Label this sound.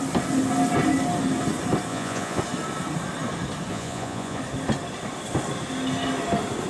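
steam train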